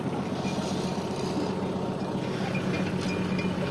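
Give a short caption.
A compact tractor's engine runs steadily at a constant pitch while it pulls a bulb-planting implement through the turf.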